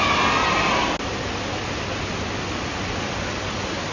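Steady rushing of water pouring across a stationary-wave surf ride, with a person's long high call over it in the first second. About a second in it cuts abruptly to a slightly quieter, even rush of water.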